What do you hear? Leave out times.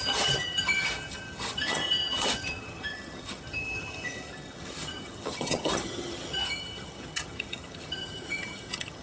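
Small metal objects clinking and knocking together.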